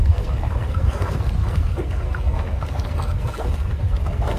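Canoe paddle strokes, the blade dipping and pulling through lake water with splashing and trickling, over a steady low rumble of wind on the microphone.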